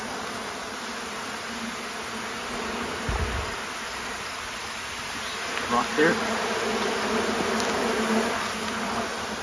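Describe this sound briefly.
A cloud of honeybees buzzing around an opened hive, a steady hum that swells louder now and then as bees pass close.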